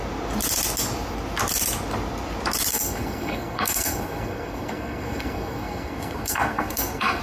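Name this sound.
ratchet wrench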